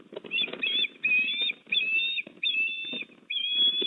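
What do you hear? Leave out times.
Eastern (Australian) osprey calling.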